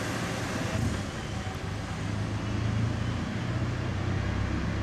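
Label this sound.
siren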